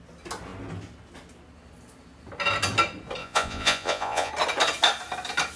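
Dishes and metal cutlery clattering and clinking as used kitchenware is handled and cleaned at the counter. A quicker run of loud clinks and knocks starts about two and a half seconds in.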